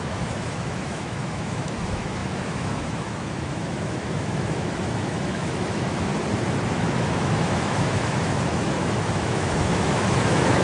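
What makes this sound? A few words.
rain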